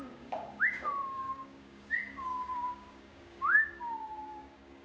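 A person whistling a repeated two-note call: a quick upward slide, then a lower held note, about every second and a half.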